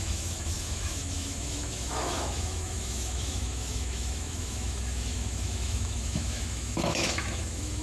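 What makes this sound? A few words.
construction work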